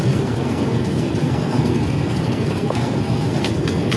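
Muffled rumbling and rustling from a phone microphone held against an arm and shirt, over the background noise of an airport check-in hall, with a few faint clicks in the second half.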